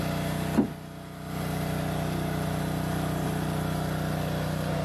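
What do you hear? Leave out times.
Small gas engine of an Ariens 22-ton log splitter running steadily at a constant speed.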